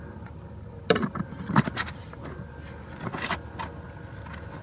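Hand handling a clear plastic jar: a few short clicks and brief scraping rustles, the first about a second in and the fullest around three and a half seconds.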